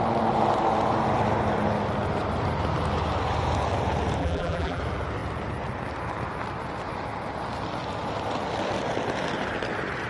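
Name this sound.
car horn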